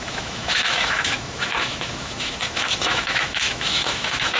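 Thin, old Bible pages being handled and turned by fingertips: irregular bursts of crisp paper rustling and crackling, with a few sharp little clicks.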